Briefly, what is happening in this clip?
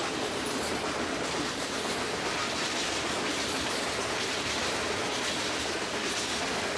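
Freight cars of a long mixed train rolling steadily past: steel wheels rumbling and clicking on the rails, with a faint squeal now and then.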